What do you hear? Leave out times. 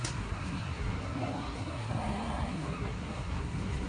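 Busy city road traffic beside a sidewalk: a continuous mix of passing cars, motorcycles and buses.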